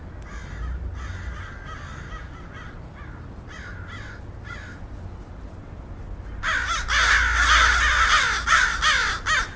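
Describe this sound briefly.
Crows cawing in dense, overlapping runs of harsh calls.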